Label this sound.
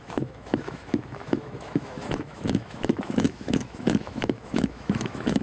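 footsteps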